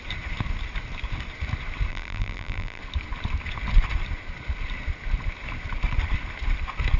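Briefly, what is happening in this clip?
Mountain bike riding fast down a dirt singletrack: wind buffeting the microphone as a steady low rumble, with tyre noise on the dirt and a few sharp knocks from the bike over bumps.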